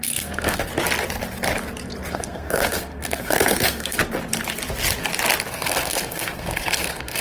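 Plastic poly mailer bag crinkling and rustling as it is handled and pulled open by hand, with irregular crackles that are loudest about three to four seconds in.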